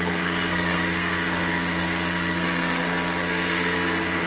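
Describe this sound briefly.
A paramotor's engine and propeller running steadily on a ground test after the motor was fixed.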